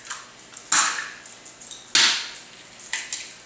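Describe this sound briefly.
Eggs being cracked one after another into a ceramic bowl: several sharp shell cracks.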